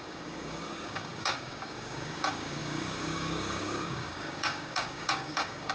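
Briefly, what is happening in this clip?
Royal Enfield Classic 350's roller chain being wiped dry with a rag after a diesel wash, the chain running through the cloth.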